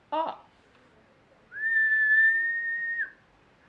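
A person whistling one long, steady high note for about a second and a half, sliding up into it and dropping off at the end.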